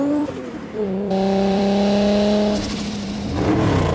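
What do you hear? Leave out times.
Toyota Supra's inline-six engine and exhaust revving hard as it accelerates through the gears. The pitch climbs in long pulls and drops back at each shift.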